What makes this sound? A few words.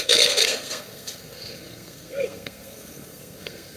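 airsoft gun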